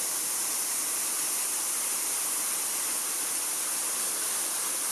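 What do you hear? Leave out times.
Artificial waterfall: water pouring in many thin streams over a stepped stone wall and splashing into a pond, a steady, unbroken rush.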